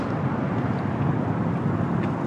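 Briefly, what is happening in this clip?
Steady outdoor city noise, a continuous rumble of road traffic.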